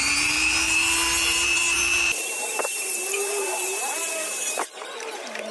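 Small rotary engraving tool running against wood: its whine rises as it spins up, then holds steady over a high, hissing grind. It cuts off abruptly about two seconds in, and fainter wavering tones follow.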